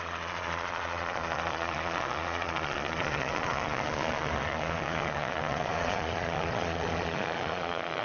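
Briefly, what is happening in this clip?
Several light helicopters flying low in formation: a Bell 505 turbine helicopter and Robinson R22 and R44 piston helicopters. Their rotor and engine noise is steady and loud, with pitches sliding up and down as the machines pass and turn.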